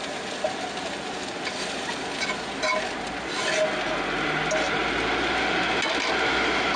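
Spatula scraping and clinking against a frying pan as a fried potato, pea and bacon dish is served onto a plate, over a soft sizzle from the hot pan. A few sharper clinks about five and a half seconds in.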